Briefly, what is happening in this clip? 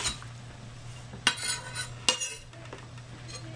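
Chef's knife chopping fresh rosemary on a cutting board: a few sharp, irregularly spaced knocks of the blade on the board.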